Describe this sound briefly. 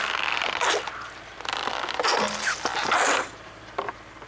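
Plastic bottles of liquid cracking and bursting under a rolling car tyre: sharp pops and crunches with the hiss of liquid squirting out, in two bursts.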